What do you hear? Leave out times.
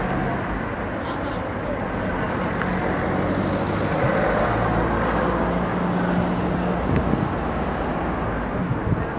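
Street ambience with a motor vehicle's engine running: a steady low hum under a noisy background.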